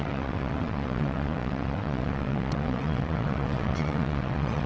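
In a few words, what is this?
ship engine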